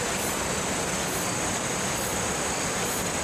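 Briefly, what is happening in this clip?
A chorus of insects in the grass, trilling steadily at a high pitch.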